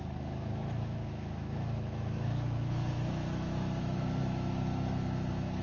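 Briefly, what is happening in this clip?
Side-by-side UTV engine running steadily as the vehicle drives along a dirt road, heard from on board. The engine note eases slightly and picks back up a couple of times.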